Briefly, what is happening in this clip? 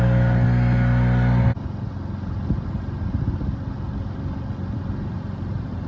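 Engines of work machinery running steadily across several spliced clips.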